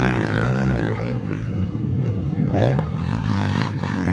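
Several motocross dirt bikes running and revving on the track, their engine pitch rising and falling as the riders work the throttle over the jumps.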